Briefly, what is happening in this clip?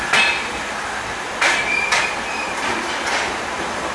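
Train wheels running slowly over rail joints under a passenger coach.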